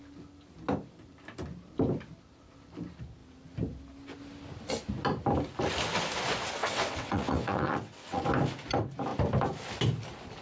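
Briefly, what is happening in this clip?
Hands handling small shower-valve parts and tools.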